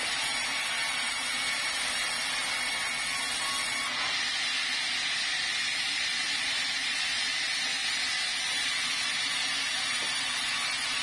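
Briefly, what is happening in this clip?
Large stationary sawmill saw running steadily as it rips a red meranti beam into planks. It makes a continuous machine noise with a high, steady whine.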